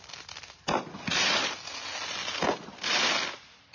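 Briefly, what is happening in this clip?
Small 200-gram, 8-shot consumer firework cake firing in succession.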